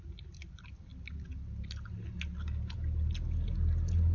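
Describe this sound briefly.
A person biting into and chewing whole raw calamansi fruits, with many short wet clicks and crunches.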